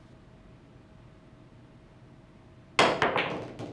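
Pool jump shot about three seconds in: a sharp crack of the cue on the cue ball, then a quick run of clacks as the ball lands and strikes the object ball.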